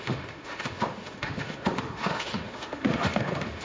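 Players' sneakers stepping and scuffing on a paved outdoor basketball court: irregular footfalls and knocks, the sharpest about three seconds in.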